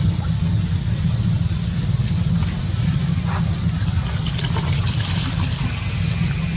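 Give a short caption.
Steady outdoor ambience: insects buzzing in a high, even drone over a steady low rumble, with a few faint clicks.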